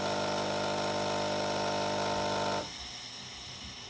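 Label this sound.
coffee machine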